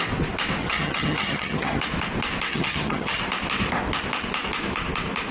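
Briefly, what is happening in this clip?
Knife chopping on a cutting board.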